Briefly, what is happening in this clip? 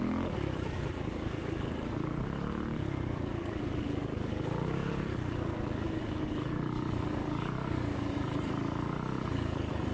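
Minibike's small single-cylinder engine running hard on a dirt track, its pitch rising and falling again and again as the throttle is opened and closed.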